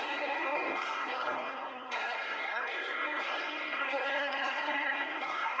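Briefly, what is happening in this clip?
Full peal of an eight-bell ring tuned in B-flat (Pruneri bells of 1911, the B-flat and C bells recast by Cavadini in 1954), all bells swung freely together on wheels in the Italian 'a distesa' manner. The strikes of the different bells overlap continuously in a dense, loud clangour of many pitches.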